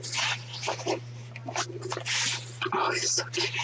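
Paper pages of a softcover art-journal book rustling as a page is turned over and pressed flat, in several short bursts. A steady low hum runs underneath.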